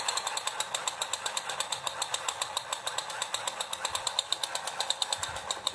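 Battery-powered toy assault rifle firing its rapid machine-gun rattle with the trigger held, an even run of about ten clicks a second.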